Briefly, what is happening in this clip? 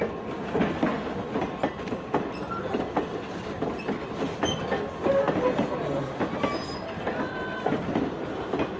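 Passenger coaches rolling slowly past on steel rails, their wheels clicking and clacking irregularly over the rail joints, with a few brief high squeaks from the wheels.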